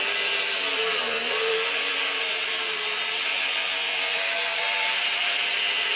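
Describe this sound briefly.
Hercules HCB61P 20V brushless angle grinder cutting through 1-inch rebar with a thin cut-off wheel: a continuous grinding screech over the motor's whine, whose pitch sags and recovers as the wheel loads up in the cut. The grinder cuts well when let run rather than forced.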